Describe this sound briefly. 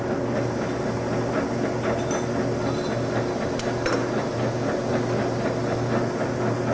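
Machinery running steadily: an even hiss over a low hum, with a fast, fine ticking throughout.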